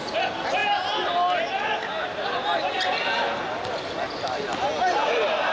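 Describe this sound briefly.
Several voices of players and onlookers at a football match, calling out and talking over one another, with a few short thuds of the ball being kicked.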